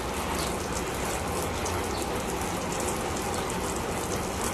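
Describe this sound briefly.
Garden hose spraying a stream of water onto a car's hood.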